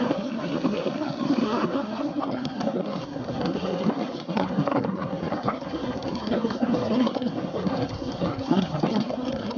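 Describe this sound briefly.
Mountain bike ridden fast over a dirt and grass trail: a steady rumble of tyres on the ground, with many small rattles and clicks from the bike.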